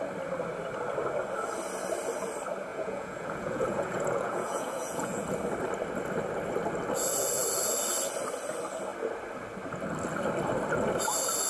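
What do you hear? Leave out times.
Scuba diver breathing through a regulator, heard underwater.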